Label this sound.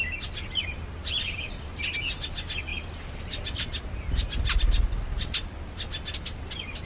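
songbird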